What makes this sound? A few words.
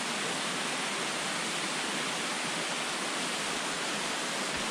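waterfall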